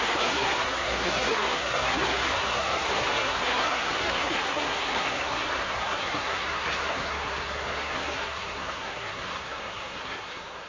Ilmstraße, Bad Berka, Deutschland - River tones, forms, and gestures 5- 200421.PM22-23
A binaural project.
Headphones recommended for best listening experience.
A personally "defined" 400 Meter space of the Ilm river revealing its diverse tones, forms and gestures. The night peripheral ambience is relatively calm so there is less masking of the space.
Recording technology: Soundman OKM, Zoom F4.
20 April 2021, 22:50